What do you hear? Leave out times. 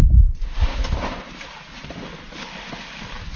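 Woven plastic sack rustling and crinkling as handfuls of charcoal and ash are scooped into it, with irregular scraping and small clinks of charcoal pieces.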